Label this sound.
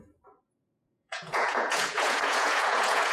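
applause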